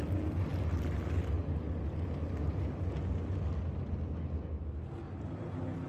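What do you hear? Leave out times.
A line of NASCAR Cup Series stock cars passing one after another at part throttle behind the pace car, their V8 engines droning.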